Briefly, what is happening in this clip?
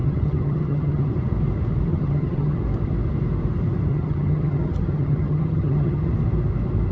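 Steady cabin noise aboard an Airbus A220-300 in its initial climb after takeoff: the rumble of its Pratt & Whitney PW1500G geared turbofans at climb power and the rush of air past the fuselage, heaviest in the low end, with a faint steady high whine.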